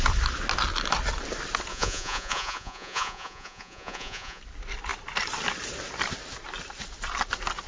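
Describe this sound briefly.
Plastic lure packaging crinkling and rustling as lures are handled and a blister pack is opened over a plastic tackle box, with scattered sharp clicks and taps of plastic.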